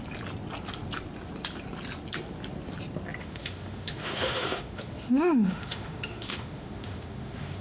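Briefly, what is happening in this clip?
Close-miked eating of spaghetti carbonara: soft chewing with scattered light clicks of forks against bowls.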